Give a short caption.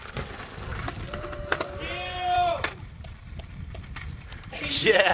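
Skateboard clattering on concrete.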